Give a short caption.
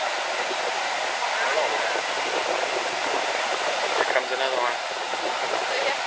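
Surf washing in over lava rocks and sand.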